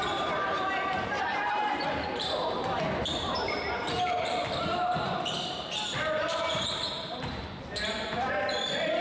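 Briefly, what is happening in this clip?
A basketball being dribbled on a gym court, with voices of players and spectators echoing in a large hall.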